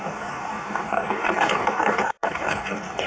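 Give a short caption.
Sewer inspection camera head and push rod knocking and scraping against the pipe as it is handled and fed into a cleanout: scattered clicks.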